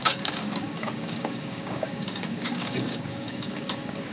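Steel hoist chain clinking and rattling as it is handled, in scattered irregular clinks.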